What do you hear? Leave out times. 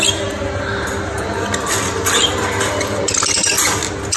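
Budgerigars in a cage chirping and chattering in short, squeaky calls, with a quick run of sharp clicking chirps.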